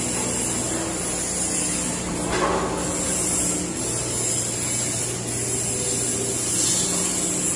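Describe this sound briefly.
Komatsu PC78UU mini excavator's diesel engine running under hydraulic load as the boom and arm move, with a steady high hydraulic hiss.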